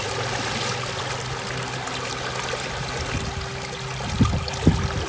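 Water rushing and splashing along the hull of a sailing trimaran under way, over a low steady hum. Two sharp knocks about half a second apart near the end are the loudest sounds.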